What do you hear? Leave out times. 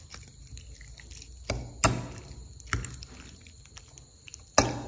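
Spoon and fork mixing rice vermicelli in curry in a bowl: soft wet squishing with about seven sharp clinks of the utensils against the bowl.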